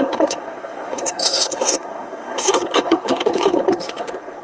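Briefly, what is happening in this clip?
Brass 38 Special cases clinking as a hand picks them from a plastic bin, mixed with clicks and clacks of a Dillon 550C progressive reloading press being fed and cycled.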